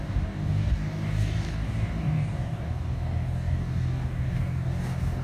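An engine running steadily at a low, even pitch, likely tree-work equipment working nearby, with a single sharp knock at the very start.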